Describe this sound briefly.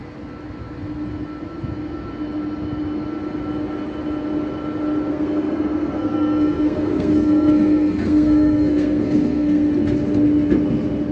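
ZSSK class 361 electric locomotive running light past the camera. It gives a steady hum with a clear tone that grows louder as it nears and is loudest as it passes.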